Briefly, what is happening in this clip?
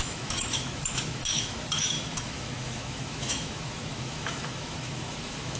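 Butter sizzling and bubbling as it melts in a hot non-stick frying pan.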